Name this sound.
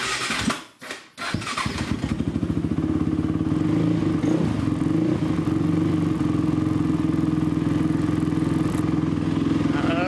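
ATV engine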